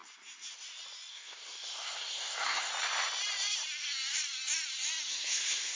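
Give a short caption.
Hot Bodies Lightning GTX2 nitro RC car with twin .26 engines running at high revs on grass, a high-pitched buzz whose pitch rises and falls with the throttle.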